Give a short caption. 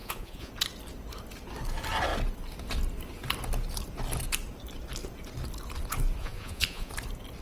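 Person chewing and biting food close to the microphone.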